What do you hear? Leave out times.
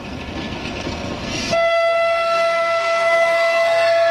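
GFR ND2 (060-DA) Sulzer-engined diesel-electric locomotive hauling a freight train, growing louder as it approaches. It sounds its two-tone horn in two long blasts.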